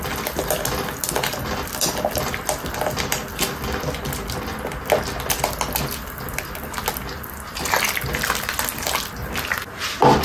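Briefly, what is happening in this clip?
Flour-and-water slurry poured from a glass bowl into a pan of simmering curry and stirred in with a wooden spoon: liquid pouring and splashing, with small clicks and scrapes.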